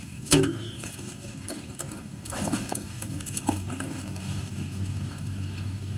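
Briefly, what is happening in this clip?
Pond water splashing and trickling as hands work through shallow muddy water.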